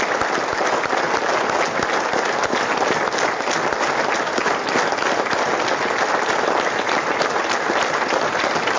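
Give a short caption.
Spectators at a football ground applauding steadily and without a break: a minute's applause held as a memorial tribute.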